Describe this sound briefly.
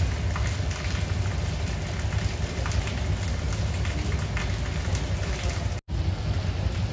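Steady rain falling on a wet street and awnings.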